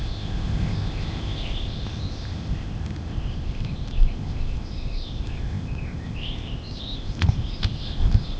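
Outdoor background noise: a steady low rumble with birds chirping faintly.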